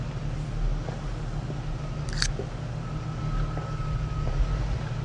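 2020 Jeep Gladiator Rubicon's 3.6-litre V6 running at crawling speed with a steady low rumble, with a bump near the start and scattered small knocks as it works along a rutted trail. A sharp click comes about two seconds in, followed by a thin steady tone.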